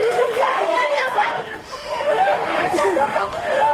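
Speech only: several people talking at once, their voices overlapping.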